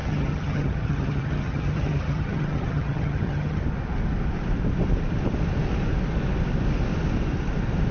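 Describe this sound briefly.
Steady road noise and engine hum inside a car cruising along a highway, with wind rushing past.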